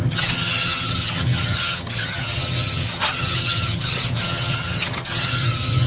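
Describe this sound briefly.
Compressed-air touch-up spray gun hissing as it sprays kandy paint.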